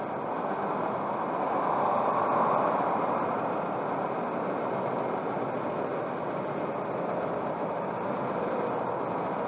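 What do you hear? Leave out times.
Steady road and engine noise of a car cruising at motorway speed, heard from inside the cabin.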